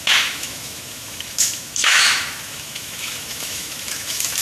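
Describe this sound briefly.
Bamboo burning, its stems giving off sharp pops and cracks over a low crackle of flames.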